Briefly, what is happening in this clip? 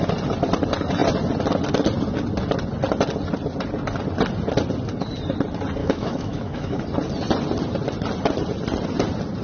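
Stock of firecrackers burning in a shop fire and going off together: a continuous, dense crackle of rapid small bangs over the noise of the blaze.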